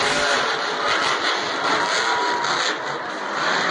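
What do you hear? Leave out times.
Grave Digger monster truck's supercharged V8 engine revving and accelerating across the dirt, its pitch rising and falling repeatedly, with a few sharp knocks mixed in.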